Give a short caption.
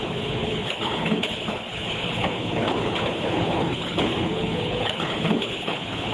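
Brown SR 2525 industrial machine running on a factory floor: a loud, steady mechanical din with frequent clanks and knocks over it.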